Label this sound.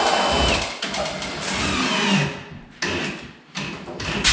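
power drill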